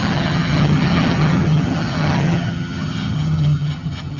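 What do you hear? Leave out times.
Suzuki Samurai's four-cylinder engine revving up and down again and again under load as it climbs a snowy off-road slope.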